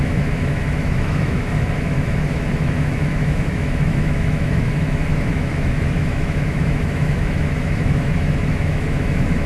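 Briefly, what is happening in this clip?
Steady mechanical hum with hiss, even in level throughout.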